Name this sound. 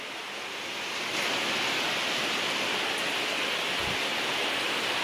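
rain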